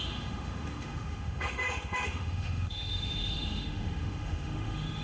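City street traffic with a steady low rumble of engines, and a vehicle horn honking in a short burst about one and a half seconds in.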